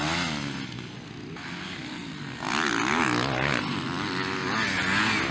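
Dirt bikes' engines revving and dropping as riders power through the track, the pitch rising and falling with each throttle change. Louder and harsher from about two and a half seconds in, as a bike accelerates close by.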